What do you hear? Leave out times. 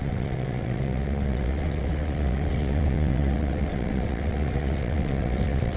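Heavy-goods lorry's diesel engine rumbling, heard from inside the cab.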